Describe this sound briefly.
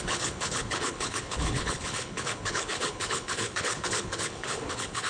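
Hand nail file rasping back and forth in quick, even strokes over a cured UV camouflage gel layer on a fingernail, filing it down over the nail bed.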